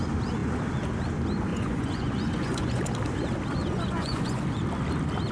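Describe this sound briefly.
Birds calling: many short, high chirps scattered over a steady low rumble of outdoor background noise, with a few sharp clicks.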